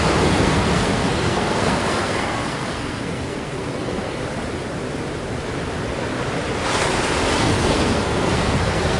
Annestown, Co. Waterford, Ireland - Waves by concrete platform
There are three large steps down to the beach here, periodically the rough waves can be heard slapping over the lowest two.
30 November, 17:02